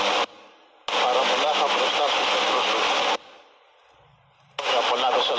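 Loud outdoor voices in three bursts, each cutting in and out abruptly, with a rough hiss over them.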